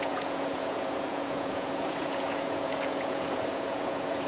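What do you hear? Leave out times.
An even hiss of river water around a kayak.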